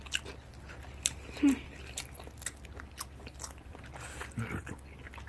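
Close-up eating sounds at a meal of udon and rice: chewing and mouth noises with scattered sharp clicks.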